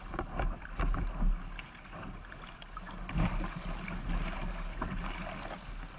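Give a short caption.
Water rushing and splashing along the hull of an International 505 racing dinghy sailing fast through chop, with irregular slaps as the hull hits waves. Wind buffets the microphone, adding a low rumble.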